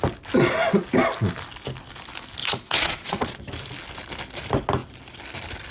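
Costume jewelry and its packaging being handled: several sharp clicks and clinks with rustling, and a short cough about half a second in.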